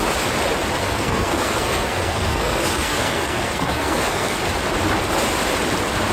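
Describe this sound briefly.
Water rushing and churning out of the base of a turning Archimedes-screw hydro turbine: a steady splashing with frequent brief, louder splashes.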